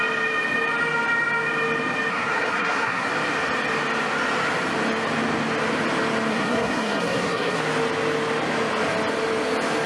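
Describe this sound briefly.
Caterpillar 336F long-reach demolition excavator running, its Cat C9.3 diesel engine and hydraulics giving a steady drone with a constant whine.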